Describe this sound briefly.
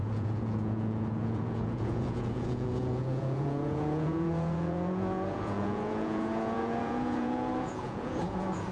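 Mitsubishi Lancer Evolution VIII's turbocharged four-cylinder engine, heard inside the cabin while racing on track.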